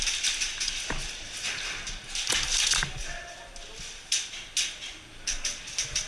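Airsoft gunfire and BB hits in an indoor game: scattered clicks and taps, with a quick run of about four sharp cracks about two seconds in.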